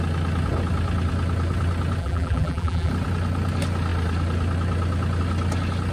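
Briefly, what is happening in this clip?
John Deere 5400 tractor's diesel engine running steadily while the front loader scoops a bucket of chicken litter.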